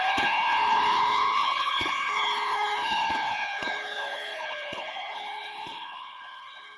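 Several fire engine sirens wail at once, their pitches rising and falling out of step with one another over a steady high tone, with a few sharp clicks. The sound fades out near the end.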